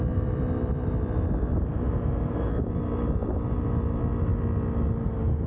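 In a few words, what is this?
motorcycle engine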